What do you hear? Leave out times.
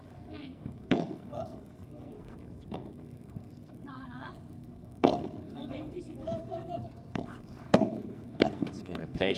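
Padel rally.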